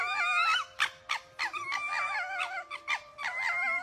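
Red foxes screeching at each other in an aggressive face-off: loud, high calls that waver up and down in pitch and break off again and again, typical of fox gekkering.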